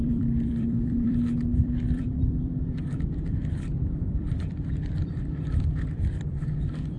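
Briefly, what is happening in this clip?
Electric trolling motor on a bass boat running with a steady low hum, with scattered light clicks over it.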